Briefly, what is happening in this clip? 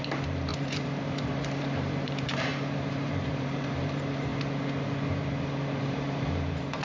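Hand ratchet clicking as small bolts are run down.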